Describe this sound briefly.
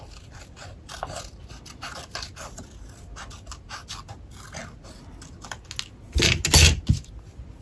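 Small craft scissors making many short snips in paper, fussy-cutting around a printed leaf image, with light paper handling.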